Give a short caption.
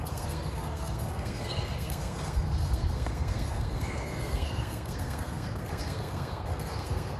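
A horse's hoofbeats on soft sand arena footing, with small birds chirping briefly now and then over a low steady rumble.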